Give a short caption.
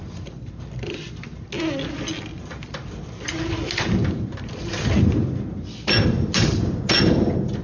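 Solid urethane wheelchair tire being worked onto a metal rim on a tire installer tool: scattered handling and rubbing noises.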